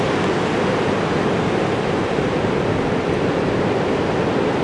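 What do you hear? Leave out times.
Ocean surf breaking on a sandy beach.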